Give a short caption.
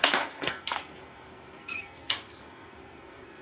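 Steel frame of a collapsible utility wagon clattering as it is flipped over and set down on its wheels.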